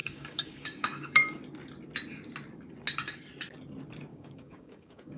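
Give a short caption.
Chopsticks and tableware clinking against ceramic bowls and plates during a meal.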